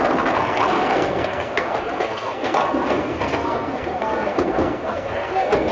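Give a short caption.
Bowling alley din: many people chattering.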